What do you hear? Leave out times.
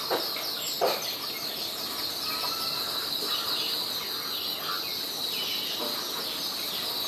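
Small birds chirping.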